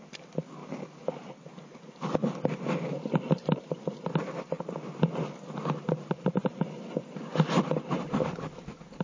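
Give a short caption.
Irregular rustling, crackling and clicking of leaves and water-hyacinth stems as a small hooked fish is hauled up out of the water into the shoreline plants and grabbed by hand.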